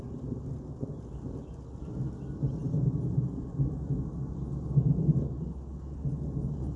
Sound effects > Natural elements and explosions
THUN-Samsung Galaxy Smartphone, CU Thunder, Rumbles, Distant Fire Truck Siren Nicholas Judy TDC
Thunder rumbles with fire truck siren wailing in distance.
fire-truck, rumble, siren